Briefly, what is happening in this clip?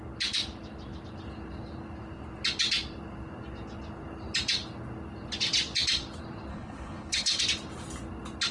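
Eurasian tree sparrows chirping.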